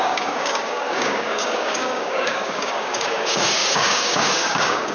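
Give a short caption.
Tomato and eggs sizzling in a stainless steel frying pan as they are stirred, with many quick clicks of the utensil against the pan.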